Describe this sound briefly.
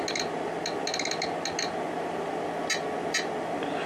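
Buttons on a LABPS3005D programmable bench power supply being pressed, each press giving a short high click-beep.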